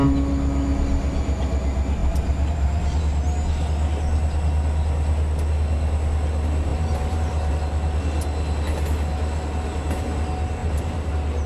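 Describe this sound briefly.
Diesel locomotive horn sound from the model's GP7 sounding for the grade crossing.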